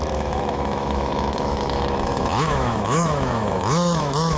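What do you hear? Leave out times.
Small two-stroke petrol engines of RC Baja buggies racing at full throttle, their pitch dropping and sweeping back up several times as the throttle is let off and opened again, with a run of quick throttle blips later on before they settle into steadier running.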